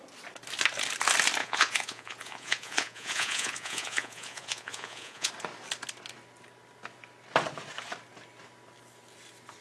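Plastic cryovac meat packaging crinkling and crackling as the roast is unwrapped, followed by a few light clicks and one sharp click about seven and a half seconds in.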